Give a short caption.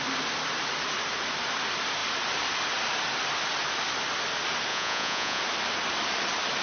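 Lionel O-gauge toy trains running on three-rail tinplate track: a steady rushing noise of wheels and motors.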